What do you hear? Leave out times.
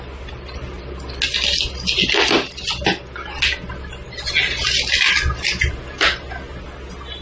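Packaging being handled: bubble wrap and plastic rustling and crinkling while styrofoam packing slabs are pulled away, in irregular bursts with a few sharp clicks.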